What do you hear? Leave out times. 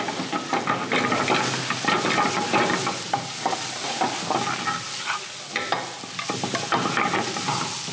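Monkfish kebabs and vegetables sizzling in hot oil in a large steel pan over a gas flame, with the clatter and scrape of the pan being shaken and tossed.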